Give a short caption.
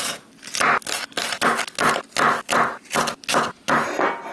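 Kitchen cooking sounds.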